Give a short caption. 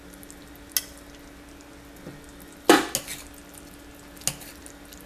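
Utensils clicking and knocking against a Ninja cooker's pot while cooked pork is pulled apart and deboned, with soft wet handling of the meat in its juices. Scattered sharp clicks.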